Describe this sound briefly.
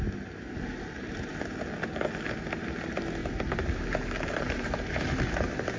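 A car being driven out of a snowy spot: a low engine rumble.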